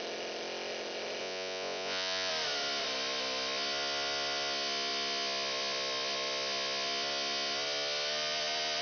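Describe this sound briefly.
Toyan FS-L400 14cc inline-four four-stroke model engine running.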